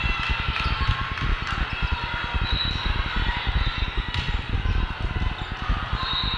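Volleyball rally in a large echoing hall: sneakers squeaking on the sport court, the ball being struck (one sharp hit about four and a half seconds in), and a steady murmur of players' and spectators' voices.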